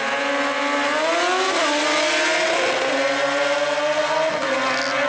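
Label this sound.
motorcycle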